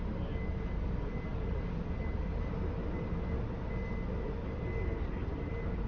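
Steady engine and road noise inside the cabin of an airport apron bus driving slowly across the apron, with a thin steady whine over it.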